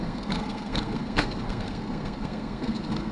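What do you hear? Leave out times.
Car driving on a city street heard from inside the cabin: a steady hum of engine and tyres.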